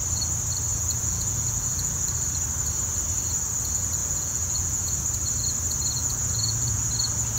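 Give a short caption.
Insects trilling in a steady, high-pitched chorus.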